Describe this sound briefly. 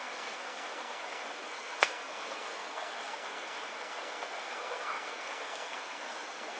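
Steady rushing of flowing water, like a stream.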